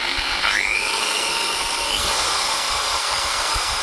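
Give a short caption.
Electric drill with a thin bit pre-drilling pilot holes for hinge screws in wood.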